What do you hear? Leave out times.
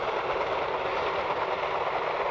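A South African Railways Class NGG16 narrow-gauge Garratt steam locomotive working hard with a loaded train. Its exhaust and running gear make a steady, continuous rush, with the wagons rolling behind.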